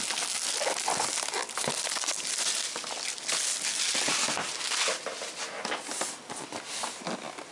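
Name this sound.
shrink-wrap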